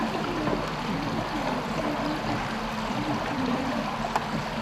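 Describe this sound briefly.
Steady rush of running water, fairly quiet.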